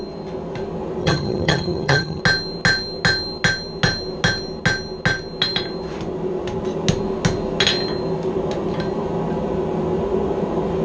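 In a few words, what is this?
hammer and anvil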